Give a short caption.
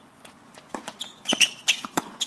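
Tennis rally on an outdoor hard court: sharp irregular pops of racket strings hitting the ball and the ball bouncing, with the players' footsteps on the court surface in between.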